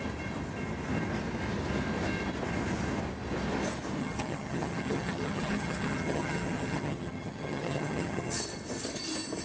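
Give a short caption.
Freight cars of a long train rolling past close by: coil steel cars, gondolas and covered hoppers. Their wheels make a steady rumble and a clickety-clack over the rail joints.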